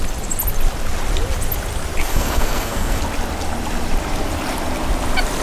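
Wind buffeting the microphone in an unsteady low rumble, with a few faint bird calls.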